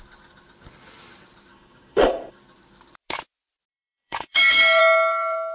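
A thump a couple of seconds in and a few short clicks, then, about four and a half seconds in, a loud bell-like chime is struck and rings with several steady tones, fading away.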